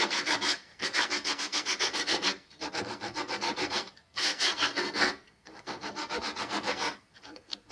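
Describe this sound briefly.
Hand sanding with a small piece of sandpaper: quick back-and-forth strokes along the edge of a freshly glued wood patch strip, taking off the excess at its top edge.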